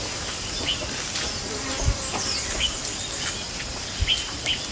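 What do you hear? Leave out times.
Small birds chirping in many short calls.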